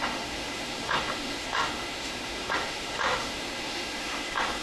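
Cooking chopsticks clicking lightly against a frying pan as cooked chicken pieces are lifted out, about six short taps spread over a few seconds, over the faint steady hiss of water at a low boil.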